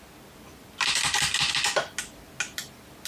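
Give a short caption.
Computer keyboard keys and mouse buttons clicking in irregular bursts.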